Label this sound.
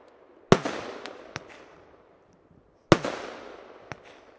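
fireworks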